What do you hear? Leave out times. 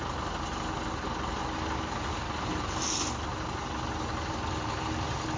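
Diesel engine of a small tracked farm tractor running steadily.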